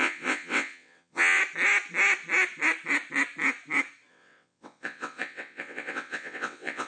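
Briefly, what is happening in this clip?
BSOD keyhole cut-down duck call blown by mouth, giving duck quacks: a few single quacks.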